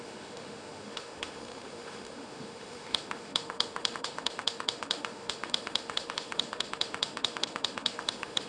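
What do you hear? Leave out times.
Small tactile push-button on an LED pocket watch clicking as it is pressed repeatedly to step through the time settings: two clicks.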